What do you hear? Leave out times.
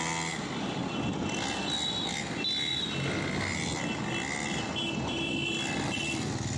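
Small motorbike engines running on the move through a street, the 49cc mini dirt bike riding alongside the following scooter.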